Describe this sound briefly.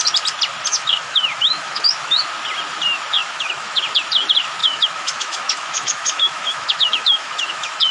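White-eye (pleci) twittering in quick runs of short, high chirps, with brief lulls. This is the rapid 'ngriwik' lure call used to set other white-eyes singing. Underneath is a steady hiss of rain.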